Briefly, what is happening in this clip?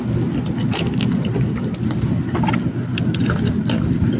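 Small dog chewing and licking pieces of rotisserie chicken from a person's hand: faint, irregular wet clicks and smacks.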